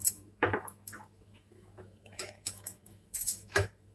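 A spoon and small serving dishes clinking and tapping as they are handled: a string of short, light clicks, some single and some in quick pairs.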